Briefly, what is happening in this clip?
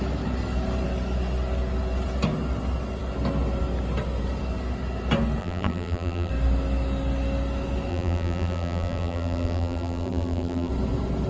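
Volvo ECR145EL excavator's diesel engine running steadily.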